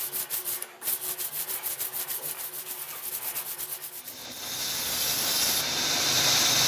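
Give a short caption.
Steel sledgehammer head being sanded, a scraping rub in quick even strokes that pauses and restarts a few times.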